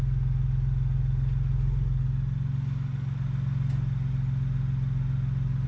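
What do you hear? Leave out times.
A 2021+ Ford Bronco's engine idling steadily, a constant low hum.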